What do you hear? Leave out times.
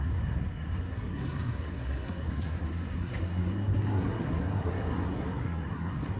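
A steady low mechanical rumble, with faint short clicks of cats chewing and licking wet food from cans close by.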